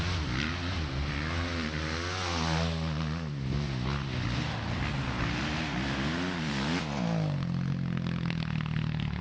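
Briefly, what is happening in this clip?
Motocross bike engines revving hard.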